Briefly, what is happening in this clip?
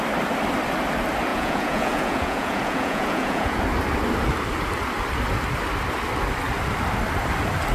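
Fast, shallow river rushing over rocks in rapids: a steady wash of whitewater noise.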